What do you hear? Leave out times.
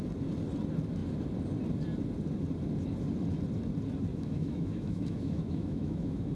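Boeing 737-700's CFM56-7 turbofan engines at takeoff thrust, heard inside the cabin: a loud, steady noise weighted to the low end, running through the takeoff roll and into the climb after liftoff.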